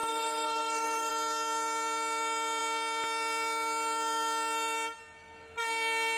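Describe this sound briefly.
Tutari Express locomotive's horn sounding a long multi-tone chord.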